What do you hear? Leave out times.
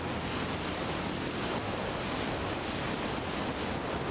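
Dirt bike ridden at speed, its engine running under a heavy, steady rush of wind buffeting the camera microphone.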